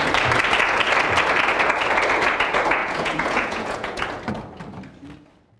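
Audience of students applauding, a dense patter of many hands clapping that fades away over the last second or so and ends in silence.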